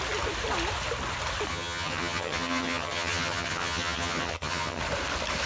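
Water sloshing and splashing as a herd of water buffalo wades and wallows in a shallow muddy stream, over a steady low rumble. The sound cuts out for an instant about four and a half seconds in.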